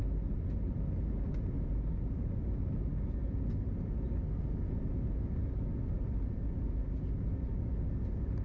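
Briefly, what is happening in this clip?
Airbus A320neo engines and airflow heard inside the cabin: a loud, steady rumble.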